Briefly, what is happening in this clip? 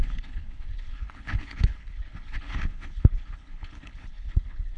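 Mountain bike ridden along a dirt trail: a continuous rolling, crunching noise from the tyres, broken by frequent sharp clicks and rattles as the bike goes over bumps, with a low rumble of wind on the microphone.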